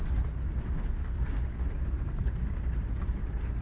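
Steady low rumble of a vehicle driving, engine and road noise heard from inside the cab with the side window open, with a few faint rattles.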